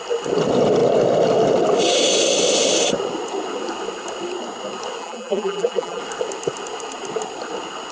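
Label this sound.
scuba regulator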